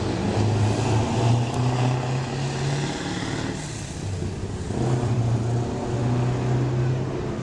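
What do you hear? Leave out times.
Heavy truck diesel engine running under load.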